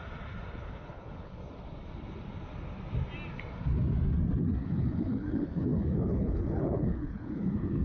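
Wind rushing over the microphone of a camera riding on a moving bicycle, buffeting harder from about four seconds in. A motor vehicle passes on the road.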